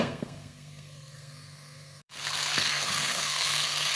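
Minced chicken and onion sizzling loudly in hot oil in a frying pan and being stirred with a wooden spatula. The loud, even sizzle starts abruptly a little past halfway. Before it there is only a faint sizzle of garlic in oil and a single sharp knock near the start.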